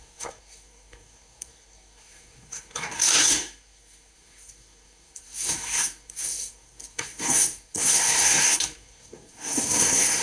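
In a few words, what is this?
scraping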